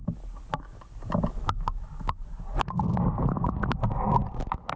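Muffled low rumble and water noise from a camera submerged in an ice-fishing hole as it is moved up through the water, with a scatter of sharp clicks and knocks. The rumble is heaviest a few seconds in.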